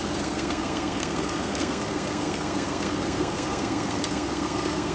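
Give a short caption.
New Holland Ghazi tractor's diesel engine running steadily under load, driving a tube-well pump through its spinning PTO shaft.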